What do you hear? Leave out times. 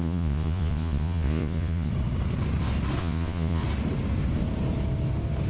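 Many motorcycle engines running at once, a steady low rumble.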